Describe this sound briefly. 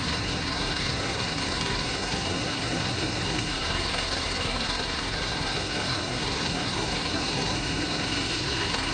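Small DC hobby motor running steadily, driving a miniature model water pump through a thin rubber belt.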